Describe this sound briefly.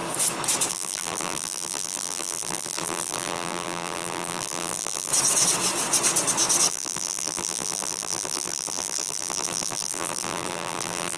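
Fine-grit foam sanding stick rubbed in rapid back-and-forth strokes over a plastic model kit leg, smoothing hardened putty over its seams.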